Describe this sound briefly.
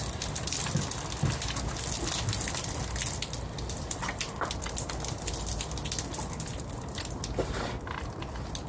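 Water from a water-fed pole rinsing a fascia board as the brush scrubs, water falling and splashing. It is a steady hiss with many irregular small ticks and splashes.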